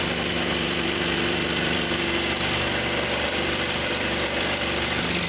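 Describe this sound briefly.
Pégas 21-inch precision scroll saw running, its reciprocating blade cutting a thin wooden board along a paper pattern: a steady motor hum under the rasp of the sawing.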